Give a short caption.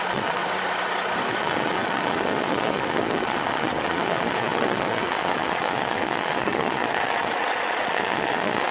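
Cummins ISX 14.9L straight-six turbo diesel of a semi truck idling steadily.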